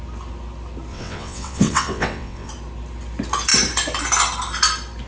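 Metal measuring cup clinking and scraping against the flour container as flour is scooped out, a few sharp clinks about one and a half seconds in and a busier run of clinks and scraping near the middle.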